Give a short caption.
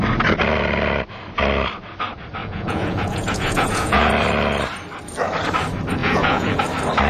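Pet dogs vocalizing excitedly, with panting, while they reach up toward someone above them.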